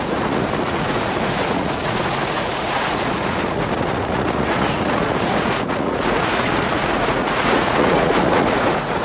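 Strong gusting wind, a gale of at least 40 mph, buffeting the camera microphone as a dense, continuous rush of noise that swells a little near the end.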